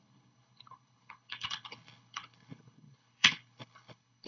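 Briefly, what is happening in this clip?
Typing on a computer keyboard.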